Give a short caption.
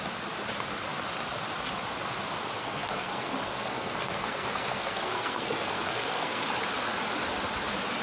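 Rainforest ambience.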